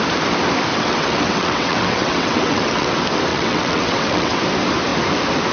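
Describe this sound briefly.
Mountain stream water rushing over rocks, a steady noise.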